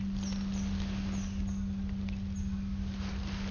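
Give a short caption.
A small bird calling, short high chirps that dip and rise in pitch, about a dozen of them, some in quick pairs. Underneath is a steady low hum, and there are a few faint rustles as the burning tinder bundle is handled.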